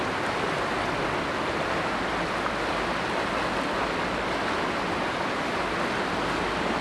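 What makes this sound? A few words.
steam train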